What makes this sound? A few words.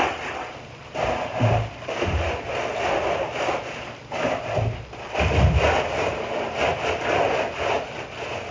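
canvas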